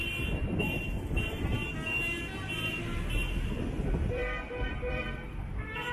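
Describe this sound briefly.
Car horns tooting in repeated short blasts over the rumble of passing cars at a road junction.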